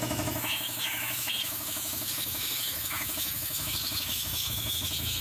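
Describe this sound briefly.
A motor running steadily with an even, low pulse, with a steady hiss over it.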